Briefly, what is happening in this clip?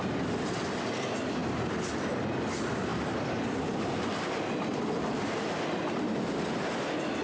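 Freight train rolling past, its steel wheels clicking over rail joints in a steady rumble and rattle.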